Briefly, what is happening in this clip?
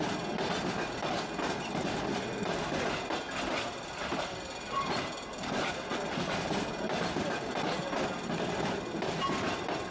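Passenger coaches rolling slowly past: a steady, irregular stream of wheel clacks and rattles as the wheels run over rail joints and the level crossing.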